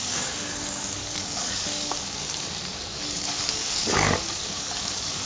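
Sliced onions sizzling in a hot frying pan as they go in and are stirred with a metal spoon, a steady sizzle with faint ticks and one brief knock about four seconds in.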